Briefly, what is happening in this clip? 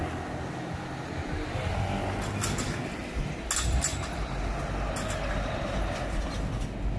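Pickup truck driving over a railway level crossing: steady engine and tyre noise.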